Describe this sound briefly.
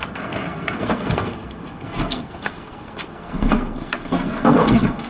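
Irregular clicks, knocks and rattles of hands handling a white cube-storage rack.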